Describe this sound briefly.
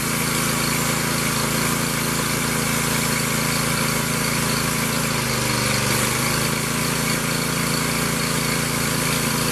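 Gas-engine pressure washer running steadily, with the hiss of the water spray from the wand.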